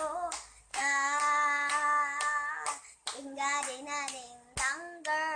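A young girl singing without accompaniment, holding long notes, while her hands slap out a beat on a windowsill, a sharp smack every half second or so. Near the end she sings "come come".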